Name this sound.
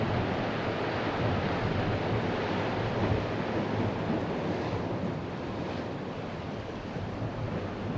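ocean waves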